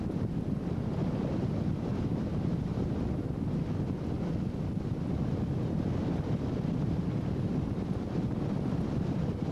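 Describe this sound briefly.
Ski boat's inboard engine accelerating hard from a start to pull a barefoot skier up on the boom.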